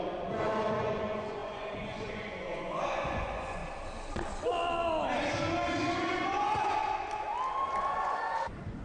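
Crowd of kids and riders shouting and calling out, with one sharp thump about four seconds in followed by a long, loud drawn-out shout of reaction; the sound drops abruptly near the end.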